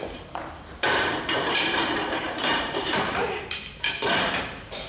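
A dense run of loud knocks and thumps, starting suddenly about a second in and fading after about three and a half seconds.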